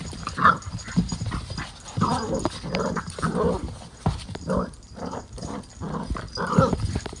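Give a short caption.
Puppies playing rough on a hardwood floor: claws clicking and scrabbling.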